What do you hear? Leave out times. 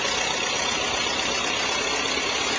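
A 1958 Farmall 350 Diesel's Continental four-cylinder direct-start diesel engine running just after starting.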